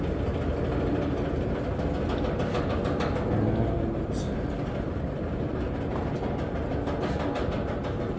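A steady low mechanical drone, with a few light clicks and knocks over it.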